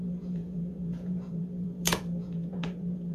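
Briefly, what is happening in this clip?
A few faint clicks and taps of fingers picking small plastic stick-on rhinestones off their backing sheet.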